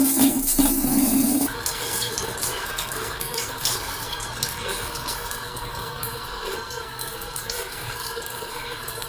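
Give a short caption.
Tap water running in a thin stream into a ceramic washbasin.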